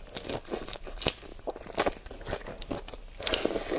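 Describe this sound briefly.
Whole raw marinated shrimp being handled and bitten, its shell crunching and crackling in quick, irregular clicks close to the microphone.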